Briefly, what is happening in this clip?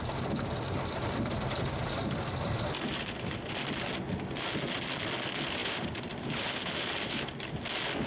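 Heavy thunderstorm rain pouring down.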